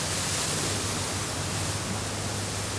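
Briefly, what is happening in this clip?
Steady low hum of a large container ship's engines heard across the water, at two low pitches, over a constant hiss of wind and sea.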